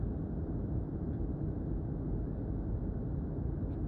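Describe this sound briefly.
Steady cabin noise of a jet airliner in flight, a constant low rumble of engines and airflow heard from inside the cabin by the wing.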